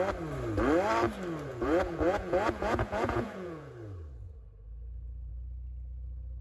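McLaren twin-turbo V8 revved in a quick series of blips, its pitch rising and falling with each one. It drops back to a steady idle about four seconds in.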